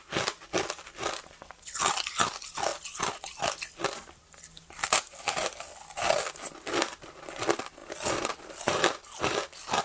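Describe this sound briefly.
Frozen ice coated in matcha milk powder being bitten and chewed.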